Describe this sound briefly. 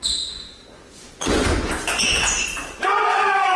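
Table tennis ball struck and bouncing in a doubles rally, sharp ringing ticks echoing in a large hall.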